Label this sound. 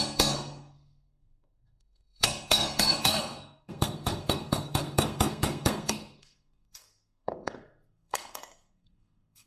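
drill press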